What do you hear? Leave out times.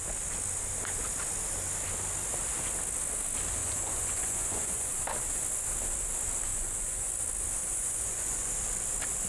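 A steady, high-pitched chorus of shrilling insects, over a low rumble with a few scattered light clicks.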